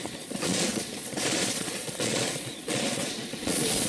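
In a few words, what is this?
footsteps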